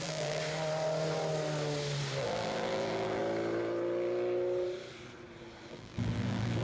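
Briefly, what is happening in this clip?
Rally cars on a wet tarmac road passing one after another, engines revving up and dropping back through the corners over the hiss of tyres on water. The sound breaks off sharply a few times between passes.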